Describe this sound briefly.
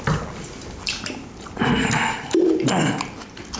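Close mukbang-style eating sounds: chewing, lip smacks and the squish of rice and pork curry being mixed by hand on banana leaves, as a run of short clicks and smacks.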